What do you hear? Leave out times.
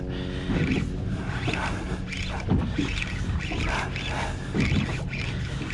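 Steady low mechanical hum from the boat.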